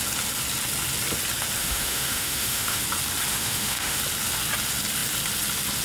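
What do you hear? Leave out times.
Egg and sliced green vegetables sizzling in oil in a frying pan, with a spatula stirring and knocking against the pan.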